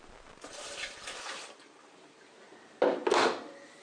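Water poured from a glass into the empty tub of a Bosch dishwasher, splashing for about a second. Then, about three seconds in, the dishwasher door swings shut with two loud clunks as it latches.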